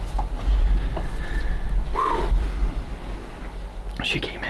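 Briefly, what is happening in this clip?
A man whispering in short, hushed phrases, over a low rumble.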